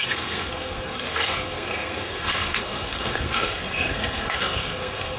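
Tall meadow grass rustling and brushing as someone wades through it, with irregular swishes and a few sharp crackles, the loudest about halfway and near the end.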